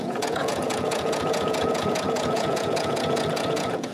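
Electric sewing machine stitching through thick layers of tapestry fabric and quilting cotton: a steady motor whine with rapid, even needle strokes, starting about half a second in and stopping about four seconds in.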